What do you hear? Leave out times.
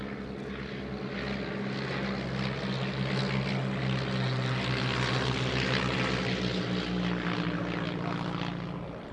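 Two Miles Magister trainers' four-cylinder de Havilland Gipsy Major engines and propellers droning steadily in a formation flypast.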